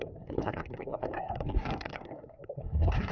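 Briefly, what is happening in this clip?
Scuba diver breathing through a regulator underwater: repeated bursts of exhaled bubbles rushing past the microphone, with a few brief rising-and-falling tones.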